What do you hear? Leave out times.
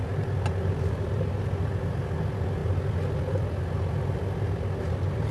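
Steady low hum with a few short clicks and scrapes of a spatula against a nonstick wok as the stir-fry is scooped out.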